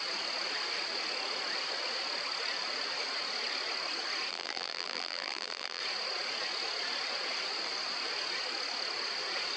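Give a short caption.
A steady, unbroken high-pitched chorus of calling animals over a soft even hiss, with no single call standing out.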